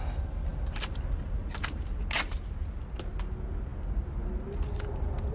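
Sharp metallic clicks and clacks of guns being handled and readied, over a steady low rumble. From about three seconds in, a faint wavering tone rises underneath.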